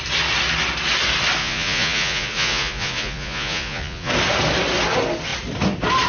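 Paper carrier bag and tissue paper rustling and crinkling as a large gift box is worked out of the bag, with a few sharp knocks and scrapes about five and a half seconds in as the box comes free.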